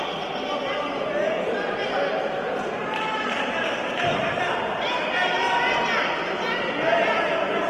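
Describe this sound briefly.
Loud shouting voices of coaches and spectators echoing in a large sports hall during a wrestling bout.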